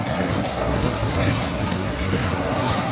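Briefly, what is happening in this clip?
Steady crowd noise in a basketball arena during live play, with a basketball being dribbled on the hardwood court.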